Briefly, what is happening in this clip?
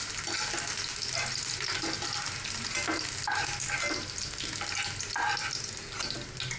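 Onion pieces frying in hot oil in a non-stick kadhai while a steel spoon scoops them out, scraping and clinking against the pan and the plate over a steady sizzle.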